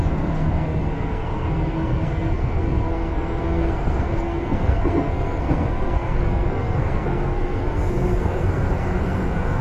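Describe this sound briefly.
Tobu 9000 series electric train running, heard inside the car.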